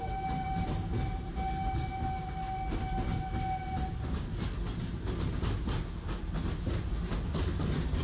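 The Wildlife Express Train's steam locomotive blows its whistle in one long, steady note, with a short break about half a second in, and stops about four seconds in. Under the whistle the train runs with a low rumble, and after the whistle stops the wheels clack rhythmically over the rail joints.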